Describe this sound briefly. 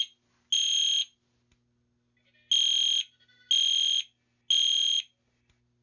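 EST Genesis fire alarm horn sounding the temporal-3 evacuation code.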